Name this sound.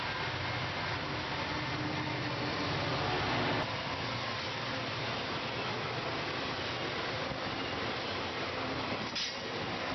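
freight train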